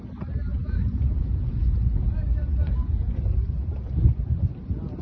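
Wind buffeting a phone microphone: an uneven low rumble that swells in gusts through the middle and eases near the end.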